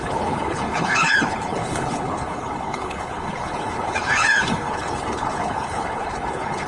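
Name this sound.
bird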